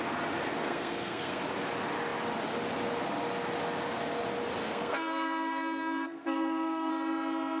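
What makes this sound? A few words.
train horn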